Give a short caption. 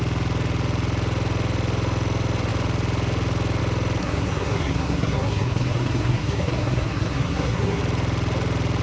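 Royal Enfield Bullet 350's single-cylinder engine idling steadily while its carburettor mixture screw is being turned for tuning.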